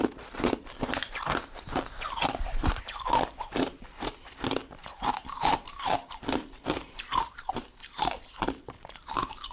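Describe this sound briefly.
Frozen ice balls being bitten and chewed close to a clip-on microphone: a steady run of sharp, hard crunches.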